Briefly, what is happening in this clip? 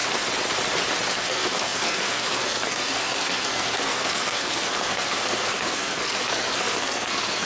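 Rain falling steadily: an even, unbroken hiss of drops that holds at the same level throughout, with no thunder.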